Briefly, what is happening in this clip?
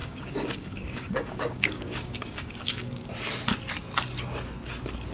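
Close-miked chewing of a mouthful of rice and fresh raw herbs, with many small crunches and wet mouth clicks.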